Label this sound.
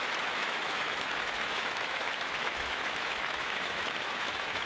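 crowd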